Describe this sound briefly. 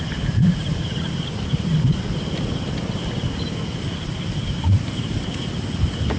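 Insects chirping steadily at night.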